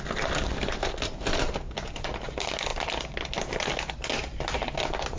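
Plastic packaging crinkling and crackling in the hands as a sealed plastic bag is opened and the anti-static bags inside are handled: many sharp, quick crackles.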